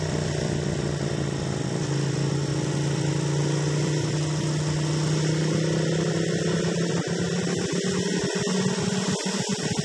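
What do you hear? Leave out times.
Motorcycle engine droning faintly at a steady cruise, its pitch drifting slowly up and down with road speed.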